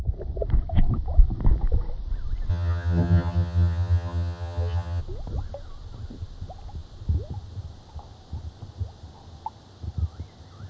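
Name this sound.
water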